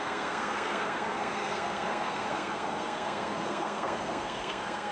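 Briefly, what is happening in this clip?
Steady harbour background: the even rumble and hum of distant engines and port machinery across the water.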